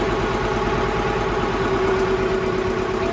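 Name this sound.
engine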